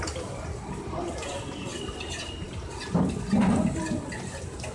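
Water sloshing and swirling in a large aluminium pot as a long metal ladle stirs rice through it, with a brief louder low sound about three seconds in.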